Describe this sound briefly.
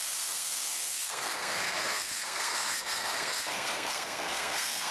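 Loud steady hiss from cooking over the fire, like hot fat or steam in a pot of meat curry.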